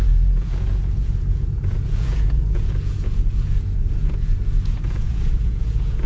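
Wind buffeting the microphone at the seashore, a steady low rumble.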